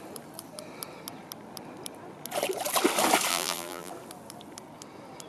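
Hooked northern pike thrashing at the surface, water splashing and sloshing, with one louder burst of splashing about two and a half seconds in lasting over a second.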